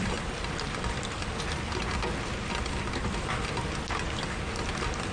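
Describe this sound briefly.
Light rain on window glass and an empty bucket: irregular tapping drops with a few louder plinks, over a steady low city hum.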